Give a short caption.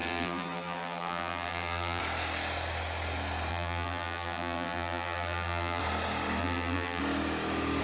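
Handheld electric power tool running steadily with a high whine as it cuts through the plastic wall of an IBC tote.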